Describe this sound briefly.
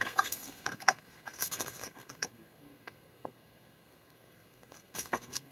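Photobook pages being turned by hand.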